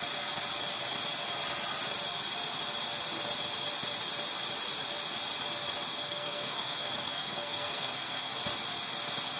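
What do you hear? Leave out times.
Large workshop band saw running steadily with a high hiss while a wooden plank is fed through it and ripped lengthwise.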